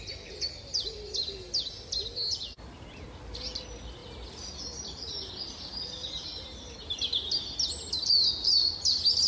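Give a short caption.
Spring dawn chorus: many songbirds singing over one another in rapid trills and whistled phrases.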